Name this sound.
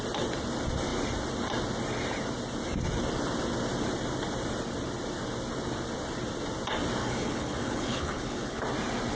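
room tone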